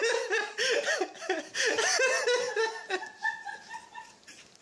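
A person laughing hard in quick high-pitched bursts, dying away about three seconds in; a faint, thin held tone follows.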